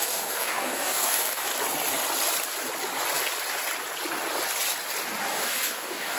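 Fast, shallow creek water rushing and splashing around legs wading through it: a steady, loud rush.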